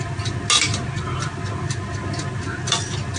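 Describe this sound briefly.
Metal spoon clinking against a metal bowl and baking dish while white sauce is spooned onto a lasagne.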